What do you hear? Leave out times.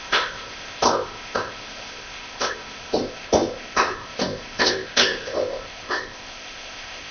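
Metal spatula knocking and scraping against a frying pan while tofu fries, over a faint steady hiss.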